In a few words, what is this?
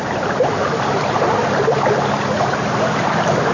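stream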